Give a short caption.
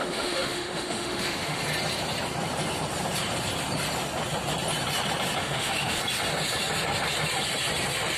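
Hitachi excavator's diesel engine running steadily.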